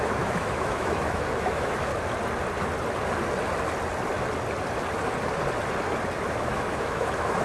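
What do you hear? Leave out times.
River water rushing steadily over a shallow rocky riffle, an even, unbroken rush.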